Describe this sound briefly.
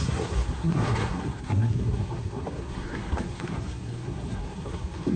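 Water slapping and sloshing against the hull of a small fishing boat at sea, in irregular surges with scattered bumps and knocks.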